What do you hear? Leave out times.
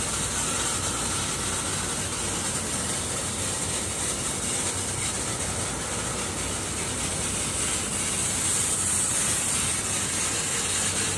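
Steady, even hiss of open-air seaside ambience with no distinct events.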